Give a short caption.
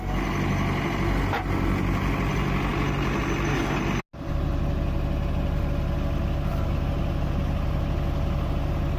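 Diesel engine of a Farmtrac tractor running steadily, powering a tractor-mounted hydraulic post driver.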